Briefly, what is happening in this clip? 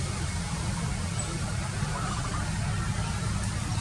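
Steady low background rumble.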